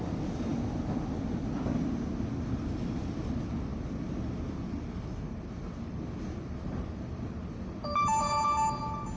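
Interior rumble of a CTA 2600-series rapid-transit car running on the rails at speed. Near the end a louder pitched tone of two notes sounds for about a second and a half over the rumble.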